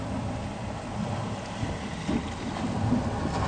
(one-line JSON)
{"title": "Whitby, UK - Rising tide ...", "date": "2016-11-25 10:00:00", "description": "Incoming tide ... open lavaliers on t bar fastened to fishing landing net pole ...", "latitude": "54.49", "longitude": "-0.61", "altitude": "1", "timezone": "GMT+1"}